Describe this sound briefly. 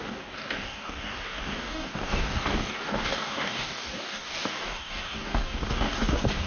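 Mountain bike riding down a rough, rocky trail: tyres rumbling and the bike clattering over rocks and roots.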